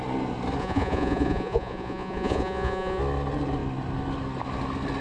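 Yamaha TDR 125's two-stroke single-cylinder engine running as the motorcycle is ridden off-road, the revs rising and falling.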